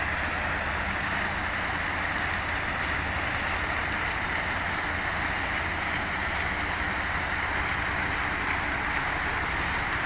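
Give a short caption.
Row of ornamental fountain jets spraying up and splashing back into the pool: a continuous, even rush of falling water, with a steady low hum underneath.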